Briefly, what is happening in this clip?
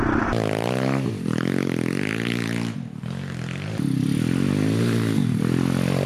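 MRF 140 RC pit bike's 140 cc four-stroke single-cylinder engine being ridden hard through tight turns on a slushy snow trail. It revs up and drops back over and over, the pitch rising and falling with each throttle blip and shift.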